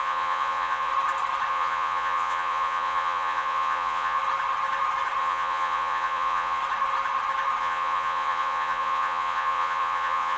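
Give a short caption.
Recorded diesel engine idling, played by a TT-scale model diesel locomotive's sound decoder: a steady drone that does not change.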